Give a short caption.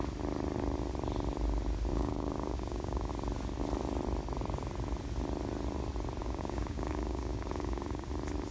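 A seven-week-old feral tabby kitten purring steadily while being scratched under the chin and cheek, a contented response to the petting.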